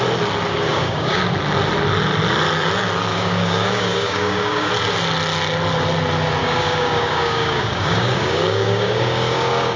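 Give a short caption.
Several demolition derby cars' engines running and revving together, their pitch rising and falling again and again as the drivers accelerate and back off between hits.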